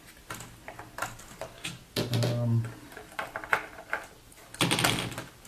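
Light clicks and taps of a small Phillips screwdriver and fingers on the plastic underside of a Dell Latitude D620 as the memory-cover screw is backed out and the cover is worked loose. A short scraping rustle comes near the end.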